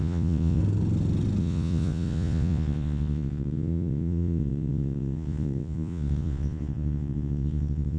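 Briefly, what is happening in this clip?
Road traffic passing close by: motorcycle and car engines running as they drive past.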